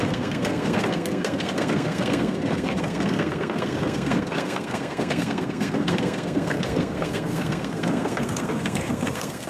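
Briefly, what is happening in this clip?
A truck driving fast over a rough field, its engine and road noise steady with many small rattles and knocks from the cab.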